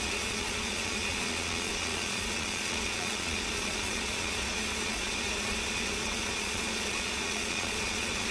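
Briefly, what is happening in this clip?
Electric mixer whipping cream.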